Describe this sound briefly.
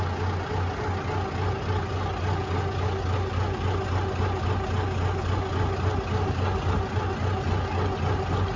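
Kubota M6040SU tractor's four-cylinder diesel engine running steadily as the tractor is driven, its low note holding throughout with small shifts in engine speed.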